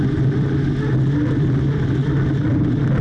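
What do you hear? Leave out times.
Unlimited hydroplane's Lycoming turbine engine running steadily at racing speed, mixed with the rush of wind and spray.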